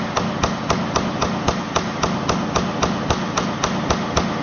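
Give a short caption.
Pneumatic nail gun firing into wooden boards.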